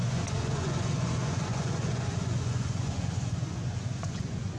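Steady low rumbling background noise, with a couple of faint clicks.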